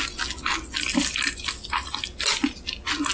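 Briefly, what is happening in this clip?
Close-miked eating sounds of spicy marinated raw crab with rice: many wet clicks, chewing and crunching.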